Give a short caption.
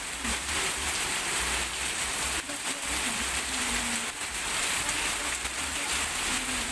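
Heavy rain pouring onto a paved street and puddles, a dense steady hiss with a low rumble underneath.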